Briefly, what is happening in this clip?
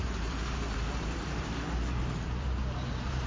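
Steady road and tyre noise from a moving vehicle on a highway, with the low rumble of heavy traffic.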